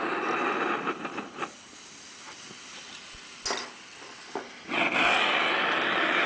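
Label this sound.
gas burner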